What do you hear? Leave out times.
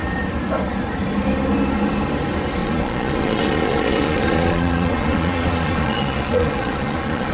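Steady distant city traffic rumble.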